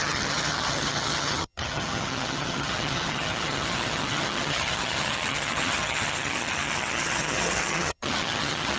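Heavy ocean surf breaking, a steady rush of water noise without any tones. It cuts out completely for an instant twice.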